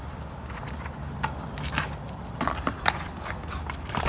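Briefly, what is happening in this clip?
Pit bull puppy tussling with a tyre hung on a rope.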